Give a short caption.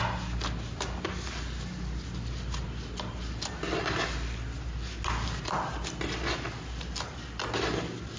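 Hands kneading and pulling apart fluffy white slime mixed with coloured sand: soft squishing with scattered sharp sticky pops and clicks.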